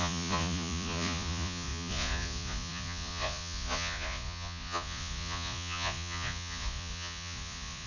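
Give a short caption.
Crabs stir-frying in a steel wok: a metal spatula scrapes and clinks against the pan over a steady sizzle.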